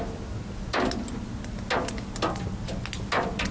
Lithuania, Sirutenai, melting white frost
white frost melts and drips down from the roof
16 December 2011, 13:20